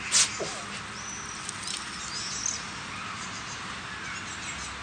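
Jack Russell terriers rustling and scratching in long grass and soil as they sniff and dig, in a few short bursts about half a second in and around two seconds in. Faint birds chirp in the background.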